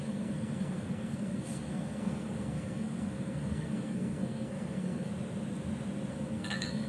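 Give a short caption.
Steady low drone of a ship's machinery and ventilation.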